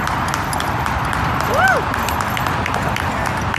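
A run of sharp clicks, about three a second and irregularly spaced, with one short call near the middle whose pitch rises and then falls.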